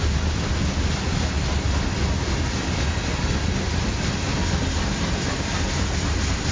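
Loaded freight cars of a gypsum train rolling past, steel wheels on rails, a steady loud rumble strongest in the low end.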